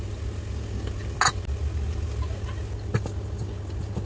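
A single short, sharp clink about one and a half seconds in, as a spoon scoops solid fat from a glass jar into a steel bowl of flour. It is followed by faint soft ticks as a hand rubs the fat into the flour, over a steady low hum.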